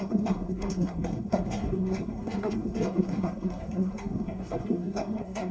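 Hand-cranked winch of a small cable ferry being wound, pulling the pontoon across the canal. It gives a steady gear drone with a continuous clicking of the ratchet.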